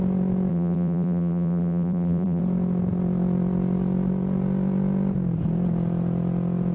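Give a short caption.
Kawasaki Ninja 250 carburetted parallel-twin engine running steadily at cruise.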